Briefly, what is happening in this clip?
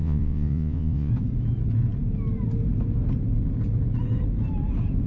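Steady low rumble of an airliner cabin in flight: engine and airflow noise. Faint voices come and go over it.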